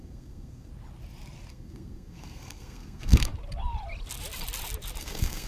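Handling noise on the body-worn camera: a quiet low rumble, then a sharp knock about three and a half seconds in, followed by rustling and scraping as a jacket sleeve rubs over the camera.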